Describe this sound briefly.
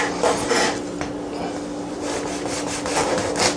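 Large kitchen knife sawing through a loaf of dark rye bread on a wooden cutting board: irregular rasping strokes across the hard crust, with a few short sharp ones as the blade goes through.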